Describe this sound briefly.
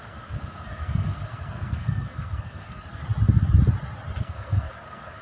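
Cyclone wind and heavy rain.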